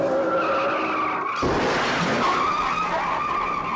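1964 Chevrolet Impala lowrider peeling out, its tires squealing in long wavering tones, with a louder rush of noise joining about one and a half seconds in.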